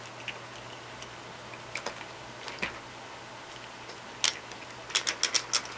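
Light clicks and ticks as a cat handles a small pull-string toy mouse, with a quick run of about five sharp ticks near the end.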